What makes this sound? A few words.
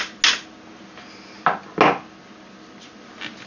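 toner cartridge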